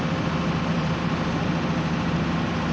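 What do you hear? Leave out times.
Steady low hum of a machine running, like an engine idling, even and unbroken. No bird calls.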